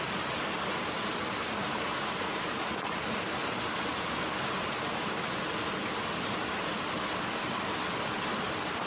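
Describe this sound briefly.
Small waterfall and rocky stream rushing steadily.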